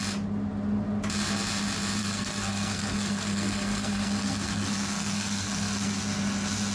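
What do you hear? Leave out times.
MIG welding on the steel A-pillar of a car body shell.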